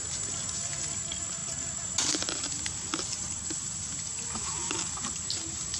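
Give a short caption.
Forest-floor ambience: scattered crackles and clicks from dry leaf litter, over a steady high-pitched whine.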